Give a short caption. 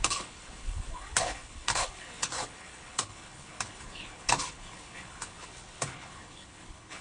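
Metal spatula scraping and knocking against a metal wok while vegetables and shrimp are stir-fried, over a faint steady sizzle.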